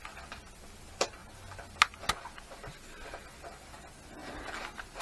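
Small-bladed craft knife cutting through the little wooden tabs (sprigs) that hold laser-cut kit parts in their sheet: a few sharp clicks and ticks as the blade snaps through the wood, the loudest a little after two seconds in.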